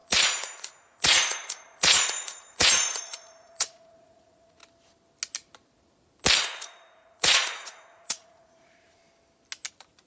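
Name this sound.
rifle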